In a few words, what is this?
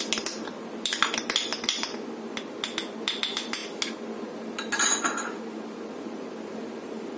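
spoon in jar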